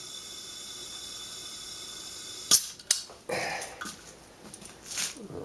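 Compressed air hissing steadily through a leak-down tester into an old Volkswagen engine cylinder that leaks badly, holding only 40 of 100 psi; the owner traces the leak to the exhaust valves. About two and a half seconds in, a sharp snap as the air hose coupling is disconnected cuts the hiss off, followed by a second click and handling noises from the fitting.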